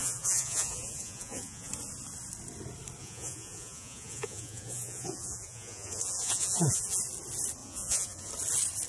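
Leaves rustling and handling noise as a camera is pushed through milkweed foliage, with a few sharp clicks. Behind it runs a steady, high insect chorus.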